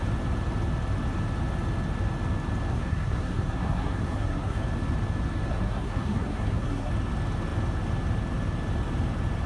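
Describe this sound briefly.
Helicopter in flight heard from inside the cabin: the steady, loud drone of the engine and rotor, with a thin high whine held over it.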